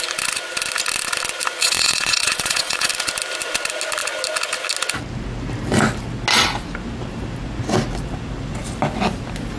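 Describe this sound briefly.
Kitchen knife rapidly slicing fresh ginger on a wooden cutting board.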